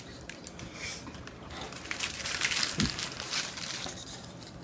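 Crackers being slid and laid out on paper towels on a table: light paper rustling and crinkling with small clicks, busier in the middle. There is a sharper knock about three seconds in.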